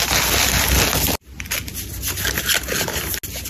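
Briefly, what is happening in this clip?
Gym chalk crushed and crumbled by hand: blocks broken apart and soft powdery chunks crunching between the fingers, irregularly.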